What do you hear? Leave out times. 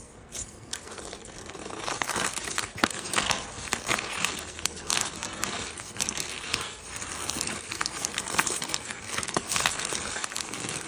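Cornstarch squeezed and crumbled in a hand and dropped onto a powder pile.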